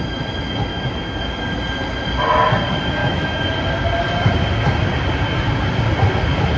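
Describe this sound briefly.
Los Angeles Metro light rail train running through a station, with steady high-pitched tones from the train throughout.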